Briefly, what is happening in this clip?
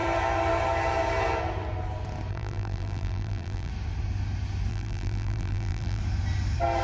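A Norfolk Southern freight locomotive's multi-tone horn sounds the grade-crossing signal, long, long, short, long, over the low rumble of the approaching diesels.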